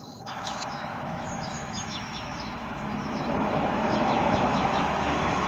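Outdoor ambience: small birds chirping repeatedly over a steady background hiss, which swells a little about halfway through.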